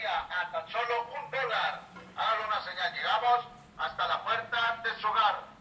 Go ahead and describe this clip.
Speech > Solo speech
Vendedor de conservas El Salvador
Vocal sound of a street vendor with a megaphone selling chilacayote and camote preserves in Sonsonate, El Salvador.
america, salvador, street, recording, central, voice, vendor, el, field